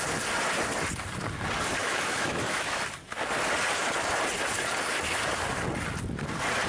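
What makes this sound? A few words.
wind noise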